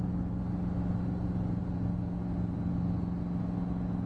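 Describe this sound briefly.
Robinson R22 helicopter's four-cylinder piston engine and rotors heard from inside the cockpit, a steady drone through lift-off and climb out.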